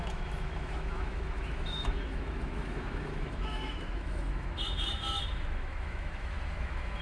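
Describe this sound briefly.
City traffic heard from inside a moving taxi: a steady low engine and road rumble, with short horn toots from surrounding vehicles.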